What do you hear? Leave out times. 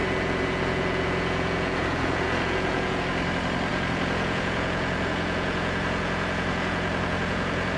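Wood-Mizer LT50 portable band sawmill's engine running at a steady speed.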